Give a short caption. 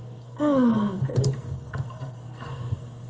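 Plastic clicks and taps of Rubik's Cube pieces being pressed and worked into place.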